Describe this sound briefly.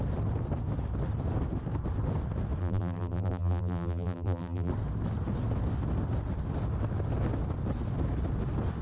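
Steady wind buffeting on a car-bonnet-mounted action camera's microphone while driving at road speed, a loud deep rumble mixed with road and engine noise.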